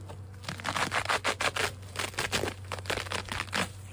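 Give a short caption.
Two knocks of a metal hive tool on the wooden hive box.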